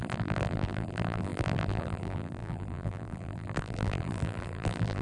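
Aerial fireworks bursting over the bay: a rapid string of sharp bangs and crackles, thickest in the first two seconds, over a continuous low rumble of shell reports.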